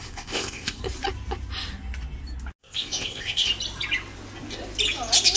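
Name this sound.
budgerigar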